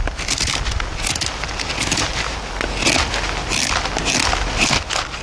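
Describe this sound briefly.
Dry deadwood crackling and crunching as it is broken and handled: an irregular run of short snaps and scrapes.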